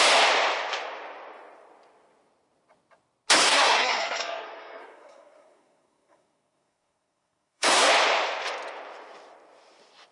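Three rifle shots from an SKS carbine firing 7.62x39 rounds, spaced about three and four seconds apart, each ringing out in a long echoing tail lasting about two seconds. A few light clicks follow near the end.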